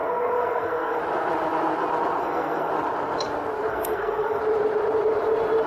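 A 2018 RadMini electric fat-tyre bike rolling at speed on pavement: a steady whine from the rear hub motor over tyre and wind noise. The whine grows louder in the second half as the motor works up a slight grade.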